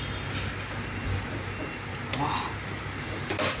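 Steady hiss of heavy rain, heard from indoors through an open window, with one sharp click about three and a half seconds in.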